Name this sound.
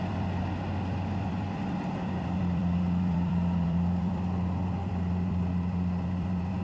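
combine harvester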